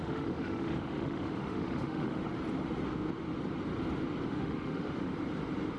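Heavy diesel engines of a Komatsu PC200 excavator and a concrete mixer truck running steadily at close range.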